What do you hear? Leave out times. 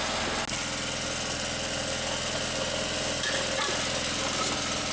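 Tomato stew simmering and bubbling in a pot over a wood fire, with occasional clinks of a metal ladle against the pot, over a steady engine-like hum.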